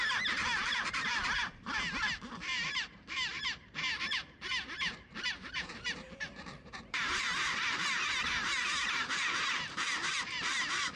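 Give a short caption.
Chorus of chinstrap penguins in a breeding colony, many harsh, loud calls overlapping at once, with adults giving display calls, bills raised skyward.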